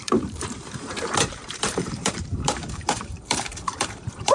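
A steady series of sharp wooden knocks, about two or three a second, on the hull of a wooden outrigger boat as a freshly landed yellowfin tuna is dealt with on board. Near the end comes a short voice call that rises and falls.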